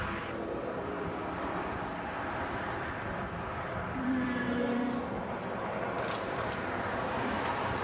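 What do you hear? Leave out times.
Continuous road traffic noise.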